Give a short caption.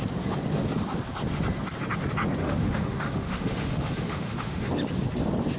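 German shepherd panting as it hunts through dry grass, over a steady low rumble.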